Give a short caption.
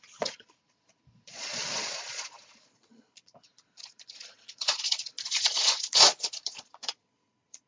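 Hands tearing open and crinkling the wrapping of a trading-card box and its foil packs, with cardboard and packs knocking on the table.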